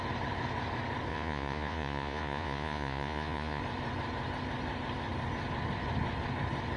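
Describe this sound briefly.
Diesel engine of a truck-mounted crane running steadily as it holds a motor boat on its slings over the water.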